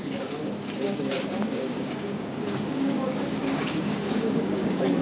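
Indistinct chatter of several people talking at once under a steady background hiss, with a few brief clicks about a second in.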